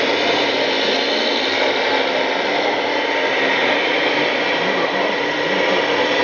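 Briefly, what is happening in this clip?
Radio-controlled model Liebherr 946 excavator's electric hydraulic pump running steadily as the machine digs and loads soil, its hum stepping up and down in pitch as the boom and bucket move.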